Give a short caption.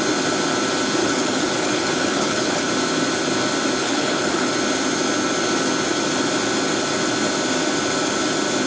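Screen PT-R8100 computer-to-plate platesetter running while it records (images) a plate.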